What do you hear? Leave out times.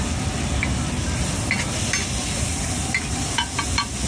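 Metal spatula scraping and tapping on a flat tawa griddle as chopped onion, tomato and coriander are stirred on it, over a steady sizzle.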